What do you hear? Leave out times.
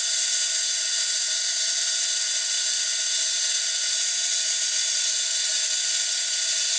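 Central Machinery 7x10 mini lathe.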